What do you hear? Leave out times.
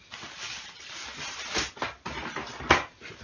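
Firework packs being rummaged through and lifted out of a cardboard box: rustling of plastic wrapping and cardboard, with a few sharp knocks.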